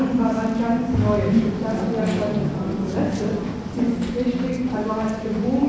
a walk through the berlinische galerie (with guided tour to an exhibition of marianne breslauer in the background)
the city, the country & me: october 31, 2010